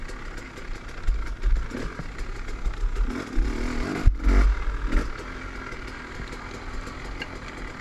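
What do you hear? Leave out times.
KTM 300 XC-W two-stroke dirt bike engine on the trail, revving up and falling back again and again as the throttle is worked.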